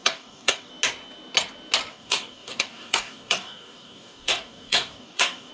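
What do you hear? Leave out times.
Hand hammer striking a red-hot steel joint clamped in a vise, seating the part onto its tenon for a shrink fit.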